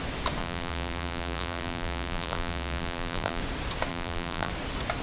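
About a dozen light, irregularly spaced clicks of a computer mouse and keyboard, over a faint steady hiss.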